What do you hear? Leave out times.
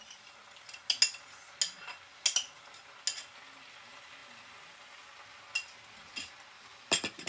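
Beef and noodle stir-fry sizzling in a nonstick frying pan while a wooden spatula scrapes and knocks against the pan.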